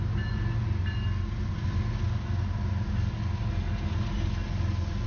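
Freight train with three diesel locomotives passing, a steady heavy rumble, with a few short high tones about half a second to a second in.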